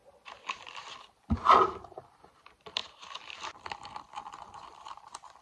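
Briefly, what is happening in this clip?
Kitchen knife cutting a red capia pepper on a wooden cutting board in short runs of quick strokes.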